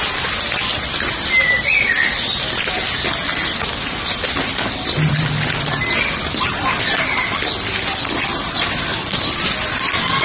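Pony's hooves on a gravel yard as it is led at a walk: an uneven scatter of small clicks and crunches, with one sharp knock about three and a half seconds in.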